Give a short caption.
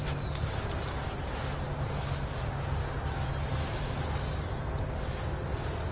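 Steady high-pitched drone of insects over a low, steady rumble, with a few faint clicks.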